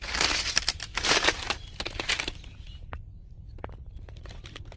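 Footsteps crunching and rustling through grass and dry leaves, loudest in the first couple of seconds, then dropping to a few scattered light clicks.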